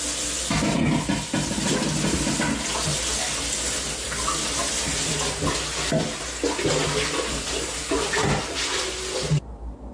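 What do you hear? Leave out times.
A metal pot knocking and clanking with short rings.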